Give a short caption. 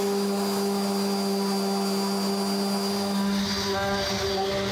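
Electric random orbital sander running at steady full speed with a loud, even hum while sanding a wooden cutting board with 100-grit paper.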